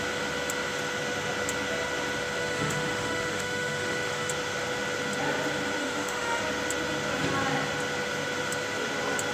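Steady electrical hum and hiss from the energised crane control panel, with a few steady whining tones and faint high ticks about once a second.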